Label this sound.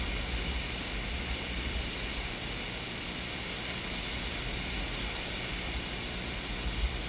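wind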